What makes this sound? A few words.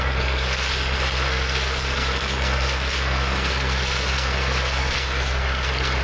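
skid steer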